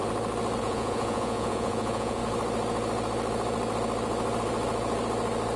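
Beechcraft Sundowner's four-cylinder Lycoming engine and propeller droning steadily in the cockpit on final approach.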